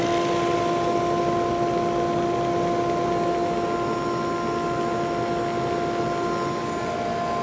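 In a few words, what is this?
drum sander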